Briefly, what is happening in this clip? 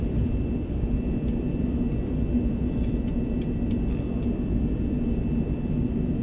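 Airbus A380 cockpit noise while taxiing onto the runway at low engine thrust.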